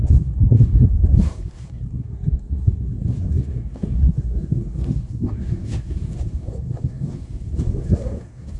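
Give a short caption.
Footsteps and camera handling by a walker on the forest floor.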